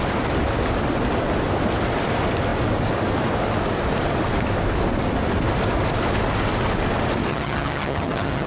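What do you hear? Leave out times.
Steady rush of water and boat wake with engine noise from boats on a river, swelling and easing a few times, and wind on the microphone.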